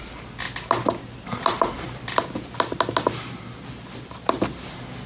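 Buttons on a RigExpert AA-30 antenna analyzer's keypad being pressed as a frequency is keyed in: about a dozen short, sharp clicks, mostly in quick pairs.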